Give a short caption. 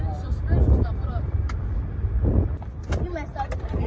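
Scuffling inside a car cabin: bodies climbing and bumping over the seats, with scattered knocks and wordless shouts and yelps, over a steady low rumble.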